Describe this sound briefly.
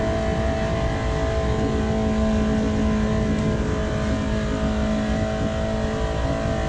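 Side-by-side UTV engine held at steady high revs while wading through deep mud water.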